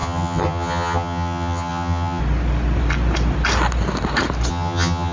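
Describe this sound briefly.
Handling noise from a phone being set in place as a camera.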